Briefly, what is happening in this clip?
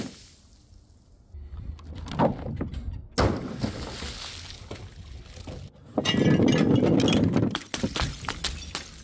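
Glass bottles and jars being smashed: a string of sharp breaking impacts and clinks.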